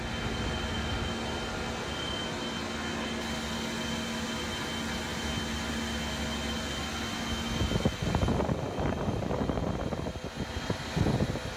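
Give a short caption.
KC-135 flight-deck noise in the climb after take-off.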